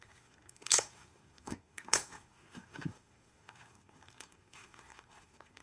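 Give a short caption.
Thick white slime being kneaded and stretched by hand while green food colouring and scent are mixed in: faint sticky crackling throughout.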